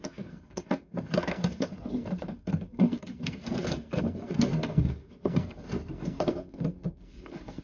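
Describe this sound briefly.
Handling noise as a diesel heater is trial-fitted: corrugated ducting hoses rustling and scraping, and the heater unit being shifted on its floor plate, with irregular knocks and scrapes.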